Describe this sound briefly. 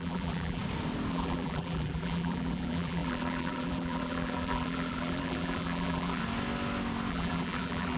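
WISSOTA Street Stock dirt-track race car's V8 engine at racing speed, heard from inside the car.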